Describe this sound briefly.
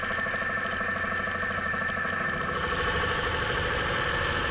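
Dry rough turning of a cast iron brake rotor blank with ceramic inserts on a DN Solutions SMX 3100ST mill-turn: the heavy part spinning in the chuck while the tool cuts steadily along the outside diameter, giving a steady high whine over a low rumble.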